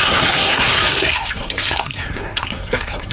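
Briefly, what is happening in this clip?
Water splashing and gushing into a cooler of water from the return line of a 12-volt bilge pump on test, a steady flow.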